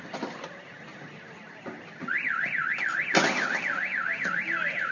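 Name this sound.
car alarm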